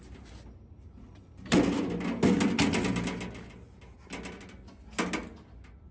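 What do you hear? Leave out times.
Louvred sheet-metal cover of a Ryan LA28 core aerator being handled and fitted back over the belt and chain drive, clattering and scraping against the frame in several loud bursts.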